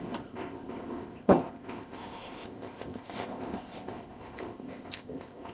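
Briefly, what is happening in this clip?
Close chewing of crispy fried siomai.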